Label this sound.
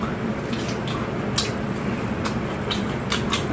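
eating utensils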